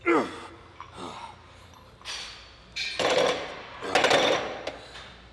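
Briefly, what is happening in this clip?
A man's voice.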